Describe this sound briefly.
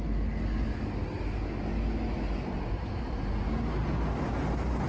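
City street traffic: a steady rumble of passing vehicles.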